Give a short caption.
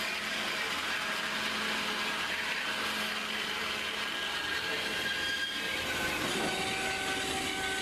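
DoAll C4100NC horizontal band saw running, its blade cutting through metal stock with a steady, loud grinding hiss and faint squeal.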